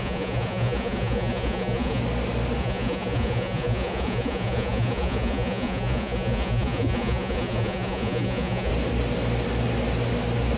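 A steady low rumble and hum, like a motor or fan running, with a faint steady tone above it.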